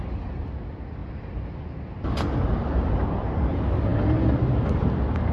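Construction hoist: a sharp clunk about two seconds in, then a steady, louder low mechanical rumble as the cage runs.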